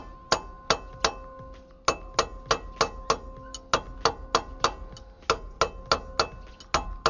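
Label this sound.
hammer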